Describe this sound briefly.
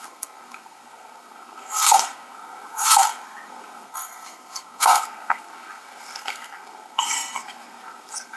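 Kitchen knife cutting through carrot onto a wooden cutting board: three sharp cuts.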